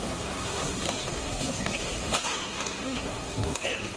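Badminton arena ambience: a steady crowd murmur with scattered faint clicks and knocks from the court.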